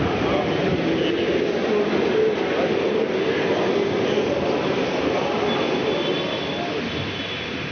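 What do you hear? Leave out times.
Many voices of a congregation sounding together.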